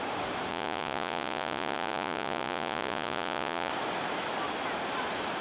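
Ocean surf breaking over rocks and along a beach, a steady wash of noise.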